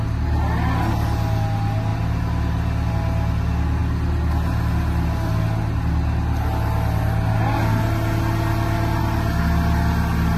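CAT M315 wheeled excavator's diesel engine running steadily while the hydraulics drive the tiltrotator, turning and tilting the bucket. A higher whine over the engine shifts in pitch as each movement starts and stops.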